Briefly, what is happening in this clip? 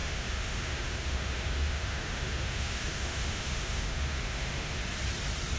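Steady workshop background noise: an even hiss with a low rumble underneath.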